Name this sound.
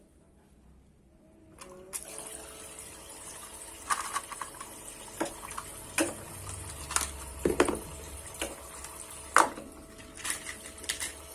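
toy sink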